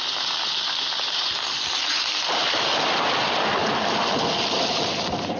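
Steady rain falling, growing louder and fuller about two seconds in and easing off near the end.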